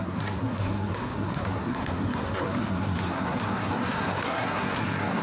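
Irregular light ticks and clicks, a few a second, of a screwdriver turning a screw down into the top of a one-barrel carburetor, over a steady low hum.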